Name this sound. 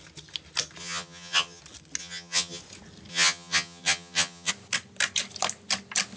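slime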